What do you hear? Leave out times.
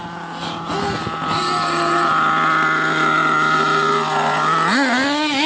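Small nitro engine of a radio-controlled monster truck revving up and down.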